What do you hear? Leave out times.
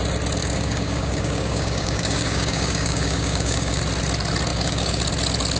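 Douglas A-1 Skyraider's Wright R-3350 eighteen-cylinder radial engine idling steadily just after startup, its propeller turning.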